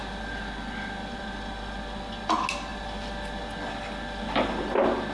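Several short metallic clinks and knocks of hand tools being picked up and set down on a milling machine table, over a steady machine hum.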